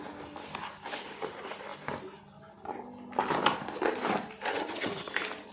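Cardboard bearing-unit box and plastic wrapping rustling and crinkling as the bearing is unboxed by hand, in a string of irregular scrapes and clicks, loudest about three and a half seconds in.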